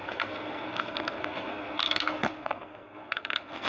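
Plastic Lego pieces clicking and rattling as they are handled and pressed together, with scattered light clicks, a quick cluster of clicks about halfway through topped by one sharp click, and a few more clicks near the end.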